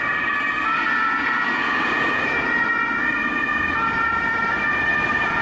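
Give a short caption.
Two-tone sirens (Martinshorn) of German emergency vehicles, each switching back and forth between a high and a low note. Several sirens sound in turn.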